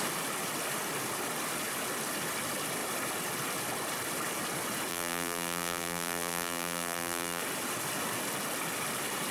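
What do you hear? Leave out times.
Steady rush of flowing stream water, without pause.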